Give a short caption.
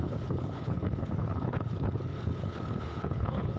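Continuous road noise from moving vehicles: engine drone and tyre noise with wind buffeting the microphone, and a thin steady whine running through it.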